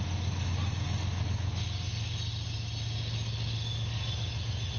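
Loaded coal hopper cars of a CSX unit train rolling by, with the steady low drone of a mid-train distributed-power diesel locomotive as it comes alongside. The rolling wheel and rail noise grows brighter about two seconds in.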